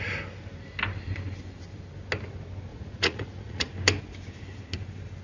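A few sharp, light clicks and taps of small hand tools and metal hardware being handled as the bolts holding a joystick's circuit board are loosened. Two of the clicks come close together near the end.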